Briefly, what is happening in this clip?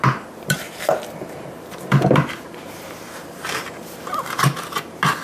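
Metal spoon clinking against a glass mixing bowl several times while scooping a stiff baking soda and washing soda paste.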